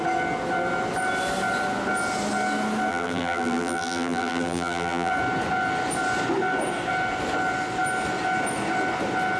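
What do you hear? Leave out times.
Keihan electric commuter trains moving through a station: the traction motors whine, rising and falling in pitch, and the wheels clatter over rail joints, over a steady high ringing tone.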